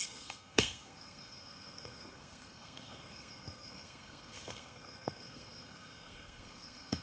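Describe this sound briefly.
Sharp knocks or clicks, about ten at irregular intervals.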